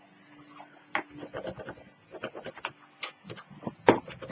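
White bone folder rubbing and scraping along the folds of a kraft cardstock piece to burnish them down, a run of short strokes starting about a second in.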